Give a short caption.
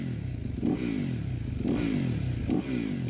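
Motorcycle engine running steadily.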